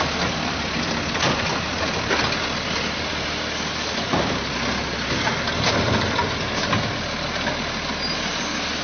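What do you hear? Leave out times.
Garbage truck running at the curb during yard-waste pickup.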